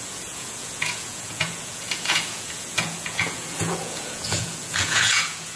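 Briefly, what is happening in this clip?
Soldering iron tip scraping and tapping on a circuit board: scattered light clicks and short scrapes at irregular intervals.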